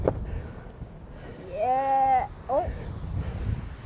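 A sharp click, then about two seconds in a person's drawn-out, high vocal cry lasting under a second, followed by a short wavering call.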